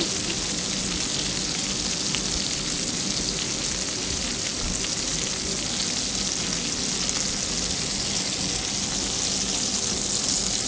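Whole trout pan-frying in butter and lemon juice, a steady sizzle.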